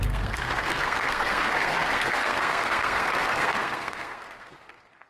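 Audience applauding, starting abruptly and fading out over the last two seconds.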